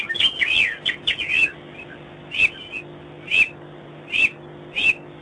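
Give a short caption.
African wild dogs twittering: a quick flurry of high chirping calls.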